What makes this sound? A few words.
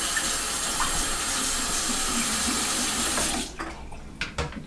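water tap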